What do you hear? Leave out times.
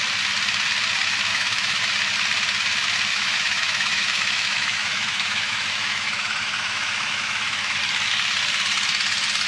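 Petrol-engine inflator fan running steadily, blowing air into a hot-air balloon envelope during cold inflation.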